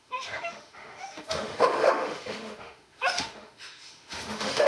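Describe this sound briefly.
Dogs at rough play, a Huskita puppy among them, barking and giving short high yips.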